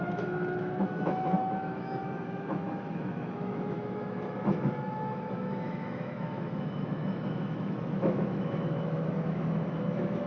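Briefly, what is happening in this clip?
Traction motors and inverter of a JR Kyushu 813 series electric train, heard in the motor car, pulling away from a stop.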